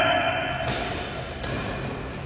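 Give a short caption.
Indoor badminton doubles rally: a high squeak such as shoes on the court floor.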